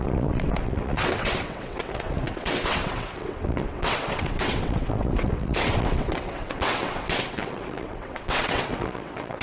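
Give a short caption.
Fireworks going off.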